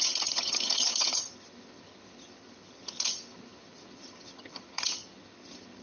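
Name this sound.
foil wrapper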